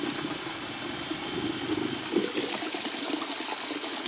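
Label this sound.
drill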